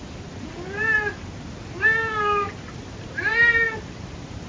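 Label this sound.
cat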